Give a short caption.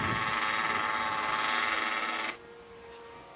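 RC model airplane engine running with a steady pitch.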